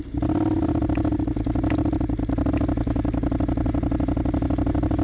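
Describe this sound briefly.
Honda NC700's 670 cc parallel-twin engine running steadily as the motorcycle climbs a gravel track, with rattling over the loose stones.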